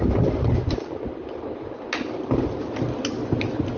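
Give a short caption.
Makita M8700 rotary hammer being handled and taken apart by gloved hands: scattered sharp clicks and clinks of its parts over rubbing and scraping against the housing.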